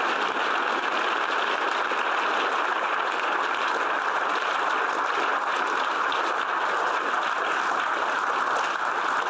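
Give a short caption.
A large audience applauding, a dense, steady, unbroken ovation of many people clapping at once.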